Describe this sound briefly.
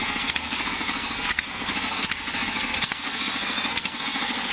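Stationary diesel engine running steadily, belt-driving a large homemade circular saw blade as it rips lengthwise through a teak log. The engine's rapid firing runs under the blade's steady cutting noise.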